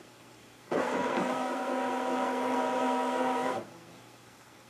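Brother Luminaire embroidery unit's motors driving the hoop, a steady pitched motor hum that starts sharply about a second in and stops suddenly near four seconds: the machine moving the hoop while it scans for its embroidery positioning marks.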